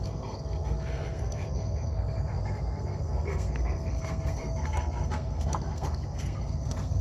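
A dog panting, faint, over a steady low rumble.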